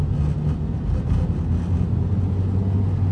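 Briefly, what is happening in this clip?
Car engine and road noise heard from inside the cabin while driving.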